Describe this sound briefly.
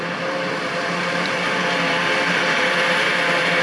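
John Deere self-propelled forage harvester chopping grass silage and blowing it into a tractor-drawn trailer running alongside: a steady machine whine of several pitches over engine noise.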